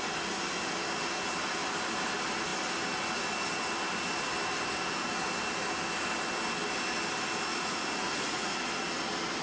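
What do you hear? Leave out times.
Aircraft turbine running steadily on the apron.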